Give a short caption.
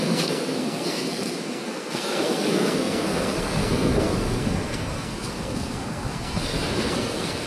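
Sea waves breaking and washing up a shingle beach.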